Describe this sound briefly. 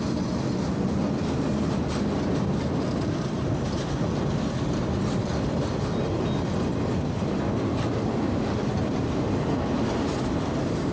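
Freight train of boxcars rolling past: a continuous rumble and rattle of steel wheels on the rails.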